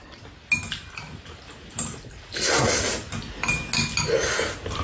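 Metal chopsticks clinking against bowls during a noodle meal, a few sharp clinks with a short ring, and a noisy slurp of noodles about two and a half seconds in.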